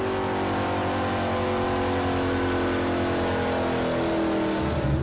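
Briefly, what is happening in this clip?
Twin-turbocharged 5.2-litre V8 of a 2020 Shelby GT500 at full throttle on a chassis dyno.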